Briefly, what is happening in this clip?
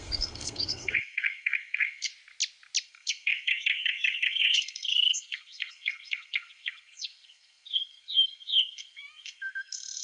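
Songbirds chirping and singing from a recorded nature-sound bed: fast trills of repeated chirps alternate with short whistled notes.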